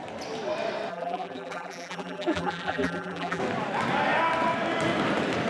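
Game sound of a basketball game in a gym: the ball bouncing, sneakers squeaking on the hardwood court, and players and spectators calling out, echoing in the large hall. A sharp knock stands out about two seconds in.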